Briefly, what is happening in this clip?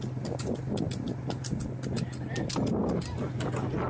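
Motorcycle engine running at a steady speed while riding.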